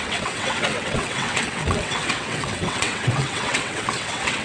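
High-speed paper cup forming machine running, a steady mechanical clatter of rapid clicks and knocks.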